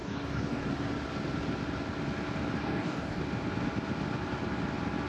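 Outboard motor of a 2001 Triton TR 186 bass boat running steadily under way, with an even, unbroken engine and water drone.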